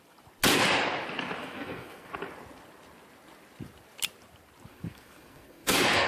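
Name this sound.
revolver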